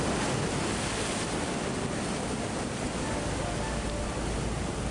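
Steady loud rushing of floodwater pouring down a flooded street.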